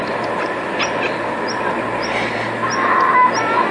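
Domestic cat giving a short, wavering chirping call about two and a half seconds in, loudest near the end, the kind of sound a cat makes while watching a bird. A faint, short high peep repeats about twice a second.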